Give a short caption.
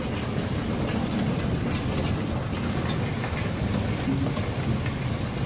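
A long-handled metal rake scraping across the barge deck and rock and iron ore clattering as it is dragged and pushed off, with many small clicks over a steady low rumble.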